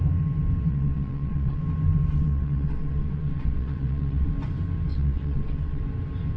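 Inside a ScotRail Class 158 diesel multiple unit: the steady low rumble of its underfloor diesel engine and running gear, with a faint, thin, steady higher tone over it.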